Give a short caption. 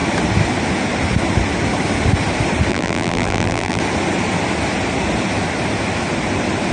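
Steady rushing of water over the rocks of a shallow, stony river, with a few faint knocks.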